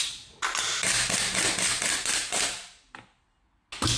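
Toy P320 M18 pistol: a click, then a rapid string of sharp shots, about six a second for about two seconds. Near the end a short clatter as the pistol is dropped into a plastic bin.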